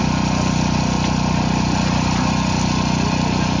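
An engine idling steadily at a constant, unchanging speed.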